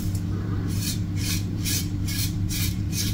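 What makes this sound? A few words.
safety razor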